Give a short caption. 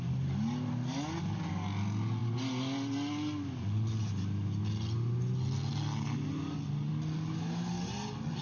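Several demolition derby cars' engines revving up and down at once, overlapping as the cars drive and manoeuvre in the arena.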